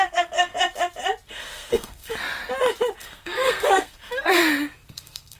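A woman laughing in quick rhythmic bursts, then breathy giggles and gasps that trail off near the end.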